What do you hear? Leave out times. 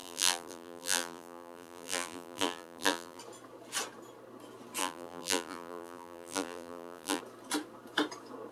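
Kitchen knife chopping vegetables on a cutting board.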